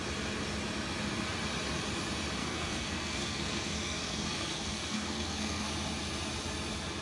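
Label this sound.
jet engine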